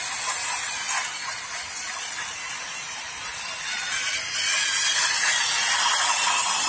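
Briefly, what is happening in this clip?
Model train running on plastic track.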